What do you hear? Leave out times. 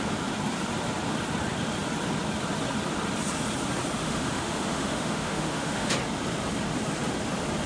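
Steady running noise of an automatic salt bagging line (packing scale and belt conveyor), with a low hum and a few short sharp clicks scattered through.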